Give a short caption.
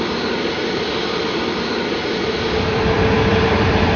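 Airliner engines running with a steady whine over a hum.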